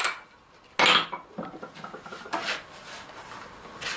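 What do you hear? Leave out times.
Steel barrel hoop being driven down onto a small oak barrel with a hammer and driver. The blows are irregular.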